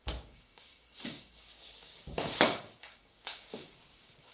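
Irregular wooden knocks and thumps as a Kallax shelf panel is handled and set down on a laminate floor, about six in all, the loudest about two seconds in.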